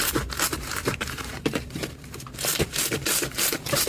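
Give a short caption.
Hands squishing, stretching and pressing slime, giving rapid sticky popping and crackling clicks.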